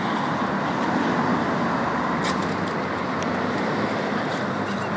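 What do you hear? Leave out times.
Road traffic.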